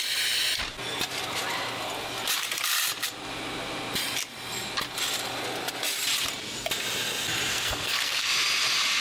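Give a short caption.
A Visumatic VPD4-58.4 multi-spindle automatic screwdriver and its screw feeders running through production cycles.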